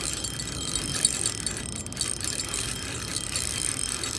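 Fishing reel clicking rapidly and steadily, the reel's ratchet working with a carp on the line.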